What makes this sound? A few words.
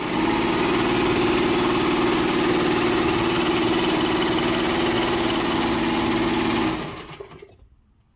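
sewing machine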